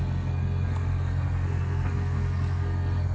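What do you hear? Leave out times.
Cat hydraulic excavator's diesel engine running steadily with a low hum.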